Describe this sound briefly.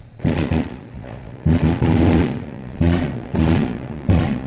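Fireworks.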